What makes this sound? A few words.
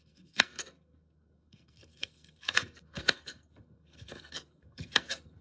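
chopping and frying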